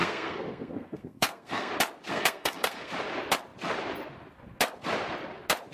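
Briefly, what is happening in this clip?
AR-15 rifle firing in quick semi-automatic shots, each shot trailing off in an echo. There are two strings of rapid shots.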